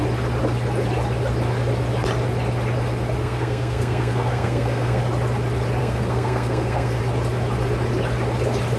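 Aquarium water trickling and splashing steadily over a constant low hum, with a single click about two seconds in.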